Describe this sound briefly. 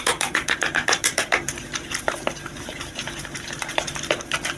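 Plastic spoon stirring a thick, wet herbal paste in a plastic bowl.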